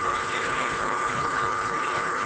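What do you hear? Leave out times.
Steady electrical mains hum and buzz from a live public-address system: a stack of even tones held without change.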